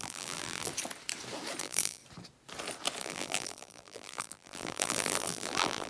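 Hands rummaging through a backpack: fabric rustling and scraping close up, with small metal clinks, and a couple of brief pauses.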